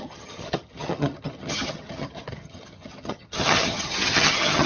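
Light clicks and scrapes of cardboard box flaps being handled, then, about three and a half seconds in, a steady crinkling rustle of white packing paper being pulled out of the box.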